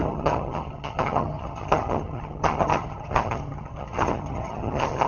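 Irregular hammer blows and banging on wooden boards and corrugated metal sheeting as makeshift stalls are knocked down, about one to two sharp knocks a second.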